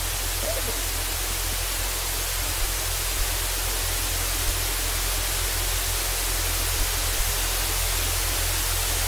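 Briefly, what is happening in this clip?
Steady loud static hiss with a strong low hum beneath it, slowly growing louder; electrical noise on the audio feed.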